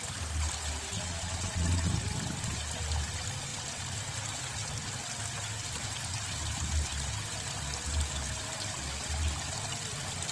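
Water flowing and trickling in a small irrigation ditch, a steady running sound, with an irregular low rumble under it.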